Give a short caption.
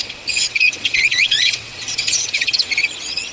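Several small songbirds chirping and calling over one another.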